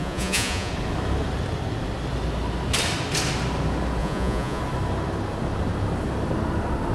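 Steady rumble of motor vehicle traffic, with short hissing bursts about half a second in and twice near the middle.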